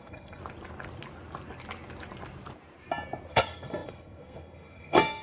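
Rice and broth boiling hard in a pot, a steady bubbling with small pops. About two and a half seconds in, a stainless steel lid is set on the pot: a light clink, then two loud ringing clanks of metal on metal about a second and a half apart.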